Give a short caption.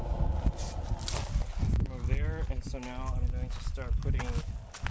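Indistinct talking, with a steady low rumble and scattered knocks underneath.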